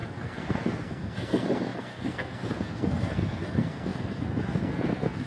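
Wind buffeting the microphone on a small sailboat under way, with water splashing along the hull and a steady low hum underneath. A sharp gust hits the microphone at the very end.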